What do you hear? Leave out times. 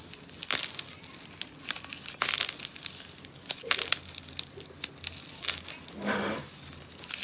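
Hands tearing and squeezing balls of foamy slime, giving a series of sharp, irregular crackling pops.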